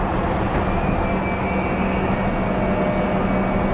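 Steady low rumble and hum of harbour machinery and ship engines, with a faint high whine coming in about a second in.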